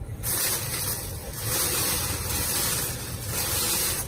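Fabric rustling as a cotton T-shirt is handled and folded, rising and falling in a few swells.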